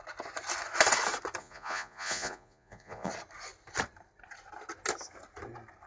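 Clear plastic blister tray of a boxed action figure being slid out of its cardboard box and handled: crinkling plastic and cardboard scraping with sharp clicks, the loudest rustle about a second in.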